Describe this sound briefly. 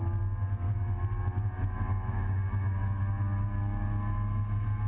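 Race car engine at full throttle heard from inside the open, stripped cockpit, its pitch climbing steadily through long pulls.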